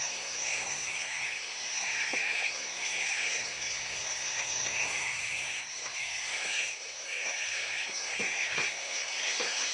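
Steady mechanical hum with a faint, slightly wavering high whistle, pulsing about once a second, and a few light clicks near the end.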